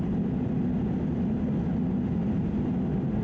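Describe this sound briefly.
Car driving along a road.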